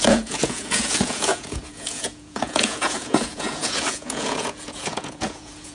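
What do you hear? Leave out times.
Cardboard shipping box being opened by hand.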